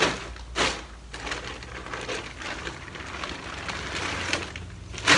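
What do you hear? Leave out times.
Rustling and crinkling of a deflated air tent's fabric being handled and folded, with three sharper swishes.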